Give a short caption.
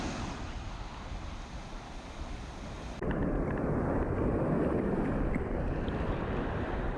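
Surf breaking and washing up on a sandy beach, with wind buffeting the microphone.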